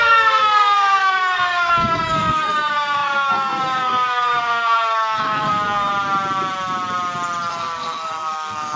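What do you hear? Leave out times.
Two rooftop mini electromechanical sirens winding up together.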